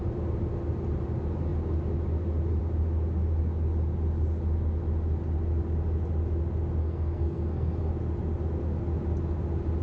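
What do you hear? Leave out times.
Container truck running at road speed, heard from inside the cab.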